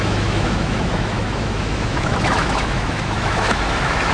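Water rushing and splashing against the hull of a moving inflatable boat, with wind and a low hum underneath; the splashing grows a little brighter around the middle.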